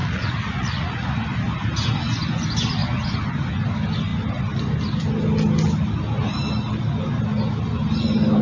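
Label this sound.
birds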